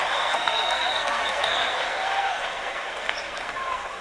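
Stand-up comedy audience applauding and cheering, with a high whistle in the first two seconds. The applause slowly dies down.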